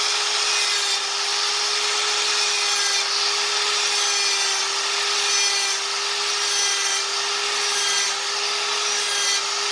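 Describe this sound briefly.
Electric rotary carving tool running with a steady whine, its burr grinding into hardwood as feather detail is cut. The grinding swells and dips as the bit bites.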